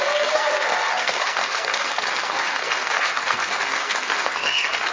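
Audience applauding, a dense steady clapping with a few voices heard over it.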